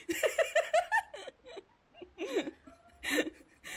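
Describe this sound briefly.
People laughing.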